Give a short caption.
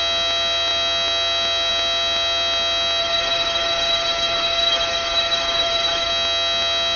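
Steady electrical hum made of several fixed tones at once, unchanging in pitch and level.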